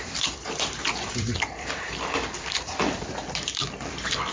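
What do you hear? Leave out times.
People biting into and chewing lettuce-wrapped food close to the microphone: a run of crisp crunching and smacking clicks.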